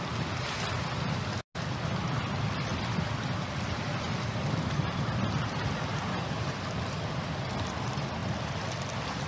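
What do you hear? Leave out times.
Steady rushing noise of wind on a Video 8 camcorder's microphone and water washing along a passing Great Lakes freighter's hull.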